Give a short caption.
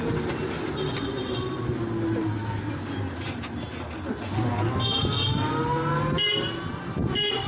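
Motor vehicle engine running and slowly changing speed while moving along a lane.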